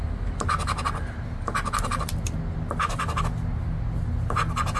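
Edge of a poker chip scraping the scratch-off coating from a paper lottery ticket in short bursts of strokes, with brief pauses between them as each number is uncovered.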